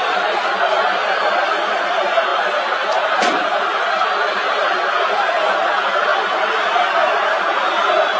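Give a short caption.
Football stadium crowd cheering and shouting in celebration of a goal, a dense steady mass of voices.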